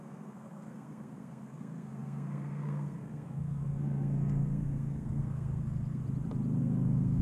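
A low, steady motor hum that grows louder from about one and a half seconds in, with a low rumble joining about halfway through.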